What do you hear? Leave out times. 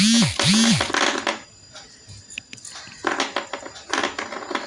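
Light clicks and scratches of hands working thread and a spoon over a metal mesh strainer pan.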